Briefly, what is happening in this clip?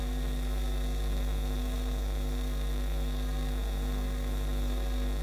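Steady electrical mains hum picked up by the recording microphone.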